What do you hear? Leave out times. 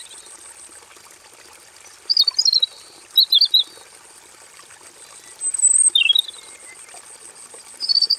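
Red-billed leiothrix (Pekin robin) singing.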